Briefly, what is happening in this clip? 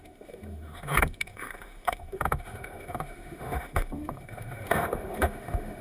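Underwater sound heard through a camera's waterproof housing.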